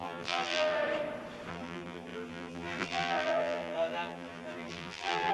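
Kendo fighters' kiai: three long shouted yells, about two and a half seconds apart, each starting with the sharp impact of a strike.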